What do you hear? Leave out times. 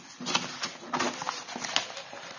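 Loose sheets of handwritten paper being gathered and pulled off a desk by hand, rustling and crinkling in quick irregular crackles.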